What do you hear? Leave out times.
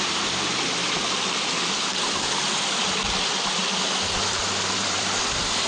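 Steady rush of flowing stream water.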